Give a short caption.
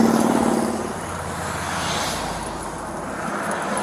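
Road traffic passing close by on a highway: cars and trucks driving past one after another.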